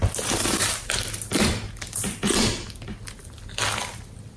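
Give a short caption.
Pink slime mixed with floam beads being squeezed, poked and stretched by hand: quick runs of sticky crackling and popping clicks.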